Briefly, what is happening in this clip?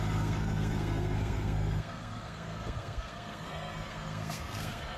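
Kubota MU5002 4WD tractor's diesel engine running steadily under load while pulling a cultivator through dry soil. It grows louder as the tractor passes close.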